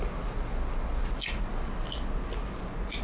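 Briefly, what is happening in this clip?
Chewing of a mouthful of pepperoni pizza with a thick, dry crust, picked up close, with irregular crisp clicks and crackles.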